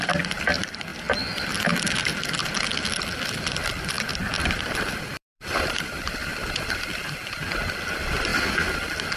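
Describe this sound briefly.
Heavy rain and wind heard from a camera on a moving motorcycle: many sharp raindrop ticks on the camera over a steady wash of water spray from the wet road.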